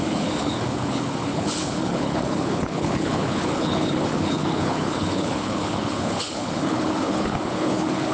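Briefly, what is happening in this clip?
Truck and car engines running with steady road traffic noise, a continuous rumble with wavering engine hums.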